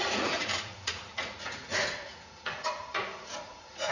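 Thin pre-cut wooden pieces handled on a workbench: a brief scrape, then a dozen or so light, irregular wooden clacks and knocks as they are picked up and set down.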